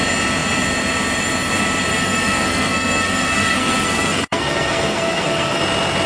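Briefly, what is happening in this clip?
Loud, steady drone of a military aircraft's cabin in flight, with several high steady whines over the engine and rotor noise.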